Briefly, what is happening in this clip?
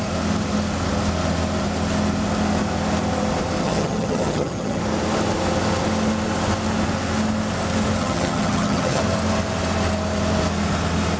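M151A2 military jeep's four-cylinder engine running steadily at cruising speed, heard from inside the open-topped jeep, with a noisy rush of wind and road noise over the engine drone.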